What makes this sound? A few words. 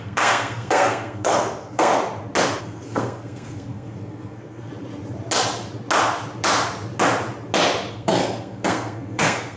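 knocking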